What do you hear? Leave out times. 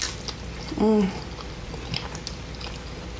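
Close-miked chewing of a mouthful of lasagna, with small wet mouth clicks.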